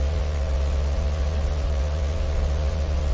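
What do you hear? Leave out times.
Steady electrical hum with an even hiss, the background noise of the recording setup, unchanging throughout.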